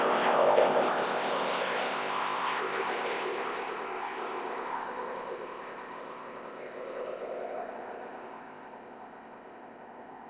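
Twin-engine jet airliner on landing approach passing overhead: a loud engine roar with a whine that drops in pitch as it goes by, then fades away.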